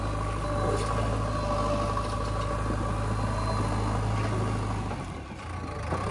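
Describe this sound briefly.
JCB 3DX backhoe loader's diesel engine running while it digs and loads, its engine note shifting up and down several times, with a steady high whine over it and a few brief clatters.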